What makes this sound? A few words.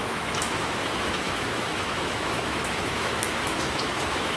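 rain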